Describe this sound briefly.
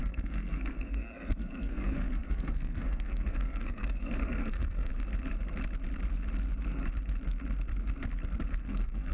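Wind rushing and buffeting over an action camera's microphone on a mountain bike riding downhill, with the knobby tyre running over dirt and constant small rattles and clicks as the bike hits bumps.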